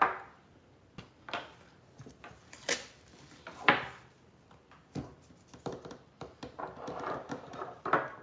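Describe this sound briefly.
Ceramic pieces being picked up and set down on a table: a string of sharp knocks and clinks.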